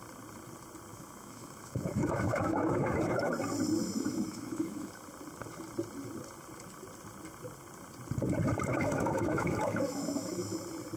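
Scuba diver's exhaled bubbles gurgling out of the regulator underwater: two bursts, each about two to three seconds long and about six seconds apart, with a faint high hiss following each.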